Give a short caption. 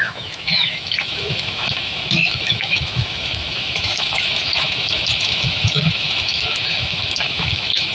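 Egg-noodle pakoras deep-frying in hot oil in an iron kadai.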